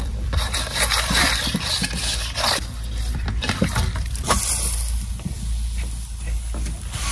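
Dough kneaded by hand in a steel bowl: soft, irregular squelching and scraping against the metal.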